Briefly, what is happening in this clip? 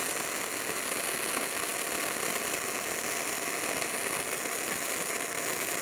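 Gasless flux-core wire-feed welding arc on thin steel sheet.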